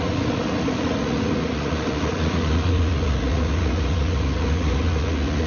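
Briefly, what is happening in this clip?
Twin-turbocharged 4.8-litre LS V8 starting up for the first time on the dyno.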